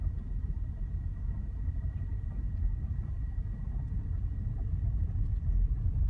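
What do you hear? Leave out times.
Low, steady rumble of a car's engine and tyres on a snow-covered road, heard from inside the cabin and growing gradually louder.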